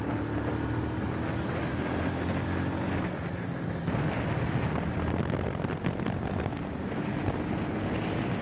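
Onboard sound of a Bajaj Pulsar 150's single-cylinder engine running under way, mixed with heavy wind noise on the microphone.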